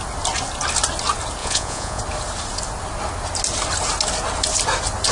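Boxer dog working its muzzle and paw in the water of a stone trough after a toy: scattered sharp splashes and scrapes, the sharpest about three and a half seconds in.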